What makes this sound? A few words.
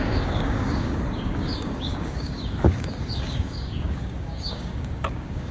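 songbird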